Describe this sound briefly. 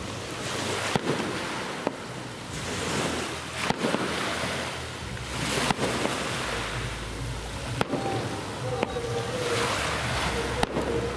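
Distant fireworks over the sea: scattered sharp cracks and bangs at irregular intervals, over the hiss of waves washing on the shore and wind on the microphone.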